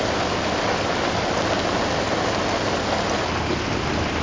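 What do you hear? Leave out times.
Heavy rain pouring down on a flooded street, a dense steady hiss.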